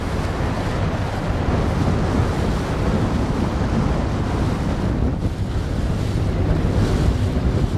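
Steady wind buffeting the microphone over the rush of water, recorded from a boat out on the canal.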